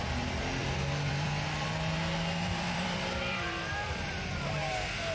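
Car engines running at idle with a steady low note, and an engine's pitch falling near the end as it revs down.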